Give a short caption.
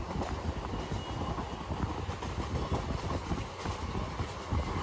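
Kalni Express passenger coach running at speed, heard from inside: a steady rumble of wheels on rail with a run of rapid clickety-clack from the rail joints.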